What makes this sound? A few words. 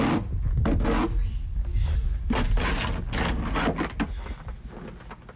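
scraping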